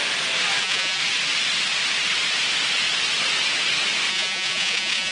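Steady, even hiss of recording noise, with no voice, in a gap between verses of a recorded Quran recitation.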